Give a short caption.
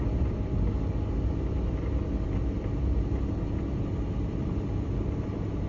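Semi-truck's diesel engine and tyre noise heard from inside the cab while cruising: a steady low rumble.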